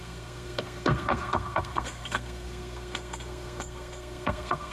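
Quick footsteps: a run of short sharp taps, about four a second, then a pause and a few more taps near the end, over a faint steady hum.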